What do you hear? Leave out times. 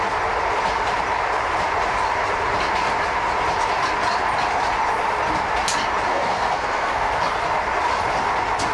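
Passenger train running steadily along the rails: a continuous rumble with a few scattered sharp clicks from the wheels over rail joints.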